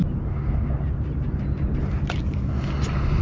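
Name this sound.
water splash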